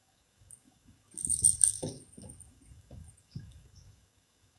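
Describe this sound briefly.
Small bell inside a toy ball jingling in short bursts as a cat plays with it.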